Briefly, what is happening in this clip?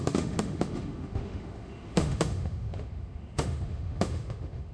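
Aerial fireworks going off.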